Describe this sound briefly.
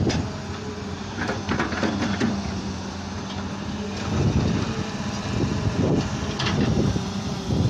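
Wheeled excavator's diesel engine running steadily.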